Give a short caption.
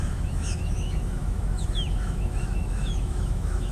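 Marsh ambience: many wild birds calling, with repeated rapid trills and chattering notes, over a steady low rumble.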